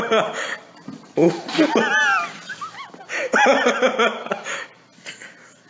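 People laughing in several rounds: a rapid ha-ha at the start, a high-pitched squealing giggle about one and a half seconds in, and more laughter about three and a half seconds in, dying away about four and a half seconds in.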